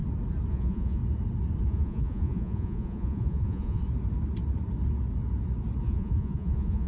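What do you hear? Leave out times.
Steady cabin noise inside a Boeing 737 MAX 8 on approach: a low rumble of airflow and its CFM LEAP-1B engines, with a faint steady tone above it.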